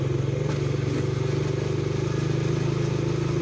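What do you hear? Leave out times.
Motorcycle engine running steadily while riding at an even pace.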